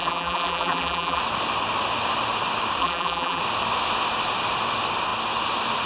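Steady rushing outdoor noise picked up by an eagle nest camera's microphone above the sea, with a faint low hum and two brief, faint high chirps about half a second and two and a half seconds in.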